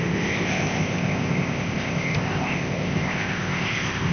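Steady drone of radio-controlled model boat engines running on the water, with no pauses, and a crowd talking along with it.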